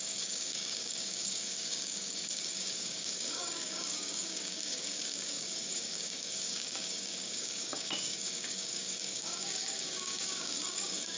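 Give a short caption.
Food sizzling steadily in hot oil, with frequent small crackles and pops.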